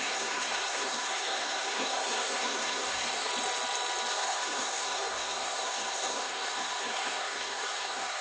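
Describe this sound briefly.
Toy play sink's small water pump running with a steady hum while water streams from its toy faucet into the soapy basin.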